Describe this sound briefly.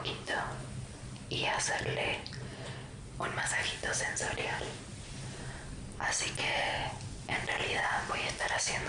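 A woman whispering in Spanish in short phrases with brief pauses, ASMR-style.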